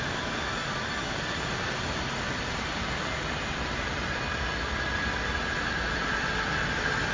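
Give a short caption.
Dark ambient soundtrack drone: a steady, rumbling noise bed with faint held tones.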